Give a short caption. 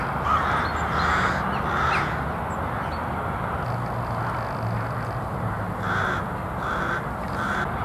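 Crows cawing.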